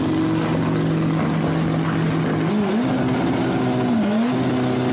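Drag-racing car engine held at high revs at a steady pitch. It steps up to a higher pitch about halfway through, with one brief dip and recovery near the end.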